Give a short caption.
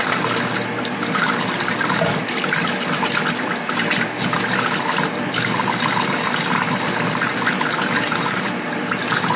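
Kitchen tap running steadily into a steel sink as food is rinsed by hand in a metal colander.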